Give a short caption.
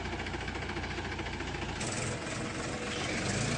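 Powertrac diesel tractor engines running steadily under load as the tractors pull through deep mud.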